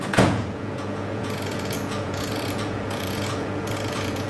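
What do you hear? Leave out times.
Convection microwave oven humming steadily, with scattered knocks and clatter of a metal baking tray being set inside.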